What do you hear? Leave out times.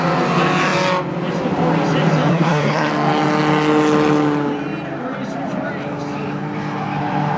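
Engines of compact stock cars racing on a short oval, several cars at once.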